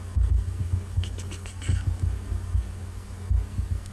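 A quick run of about six light clicks from a computer mouse scroll wheel, a little over a second in, as a list is scrolled. Under it runs a steady low electrical hum, with a few dull low thumps, the loudest about half a second in and near the end.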